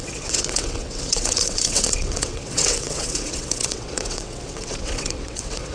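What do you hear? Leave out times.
Footsteps crunching and rustling through dry brush and gravel, irregular.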